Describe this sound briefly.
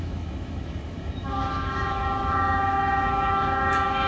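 Approaching train's locomotive horn.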